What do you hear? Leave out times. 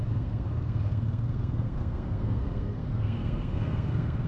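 Motorcycle engine running at a steady pace while riding through town traffic: a continuous low drone.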